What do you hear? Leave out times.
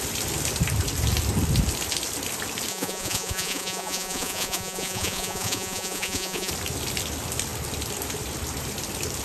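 Hard rain falling steadily: a dense hiss of drops hitting surfaces, with many small individual drop ticks.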